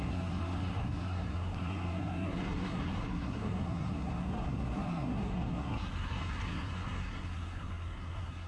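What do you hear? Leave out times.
A 1983 Yamaha XJ900F motorcycle's air-cooled inline-four engine running on the move, mixed with wind and road noise.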